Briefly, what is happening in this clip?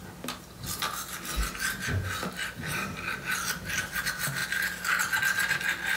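Toothbrush scrubbing teeth: soft, quick, repeated brushing strokes.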